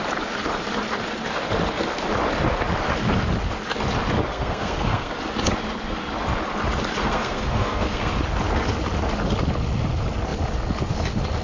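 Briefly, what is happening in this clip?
Wind buffeting the microphone: a heavy, gusting rumble over a steady rushing noise, with a few scattered clicks.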